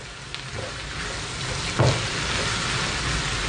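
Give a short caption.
Sliced onions sizzling in a non-stick frying pan as they are stirred with a wooden spoon: a steady frying hiss with a few knocks of the spoon against the pan.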